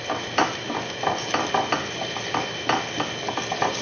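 A wooden spatula stirring and scraping around a stainless steel pot, with irregular light knocks a few times a second over a steady sizzle of food browning in oil.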